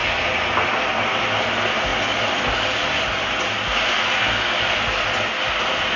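Water just added to hot mustard oil in a steel wok, sizzling with a loud, steady hiss around elephant apple slices, while a metal spatula stirs through them.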